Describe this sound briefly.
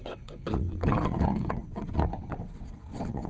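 Scraping and light knocks of PVC pipe sections being handled and fitted together, a run of short plastic clicks and rubs.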